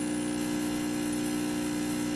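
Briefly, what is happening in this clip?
Oster Prima Latte II espresso machine's pump humming as it brews a shot into the cup.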